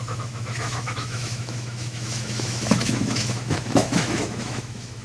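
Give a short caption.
Black wolfdog puppy panting fast during rough play.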